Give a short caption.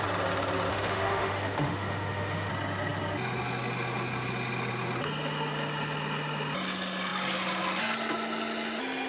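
A few light clicks from pieces handled on a workbench.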